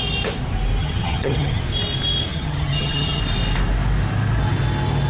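A butcher's cleaver chopping goat meat on a wooden log block, with a few sharp chops about a second apart. Under them runs a steady low rumble of street traffic.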